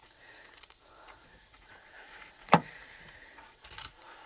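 A single sharp clunk from the rear hatch of a Subaru being opened, with a few lighter knocks afterwards as things are moved in the cargo area.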